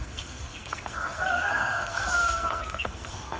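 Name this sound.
rooster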